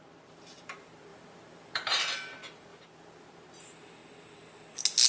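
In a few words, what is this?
TIG welder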